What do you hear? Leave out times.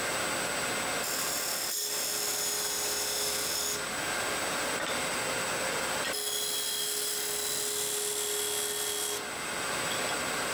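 Wood lathe spinning a piece of pink ivory while a steel parting tool, held flat as a scraper, scrapes and cuts it: a steady hiss of cutting over the lathe's steady whine.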